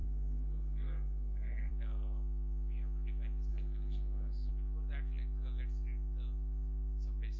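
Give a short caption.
Steady electrical mains hum with a stack of buzzing overtones, picked up on the recording, with faint brief clicks and ticks scattered over it.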